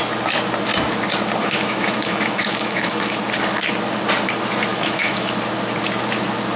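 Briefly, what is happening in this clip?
Siamese cat chewing a meadow vole it has caught.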